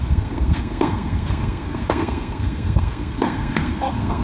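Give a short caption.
Tennis rally.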